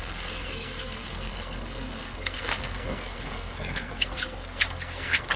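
A trolling boat's engine runs steadily under the even wash of water along the hull. About three and a half seconds in come several short, sharp splashes and knocks as a brown trout is lifted from the water in a landing net.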